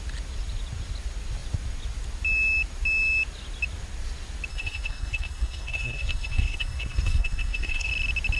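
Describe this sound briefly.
Handheld metal-detecting pinpointer beeping as it is worked through the soil of a dug hole. Two short beeps come first.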